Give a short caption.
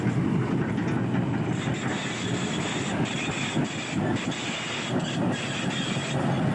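Kobelco hydraulic crawler excavator's diesel engine running under working load, with metal clanks and rattles from the tracks and bucket.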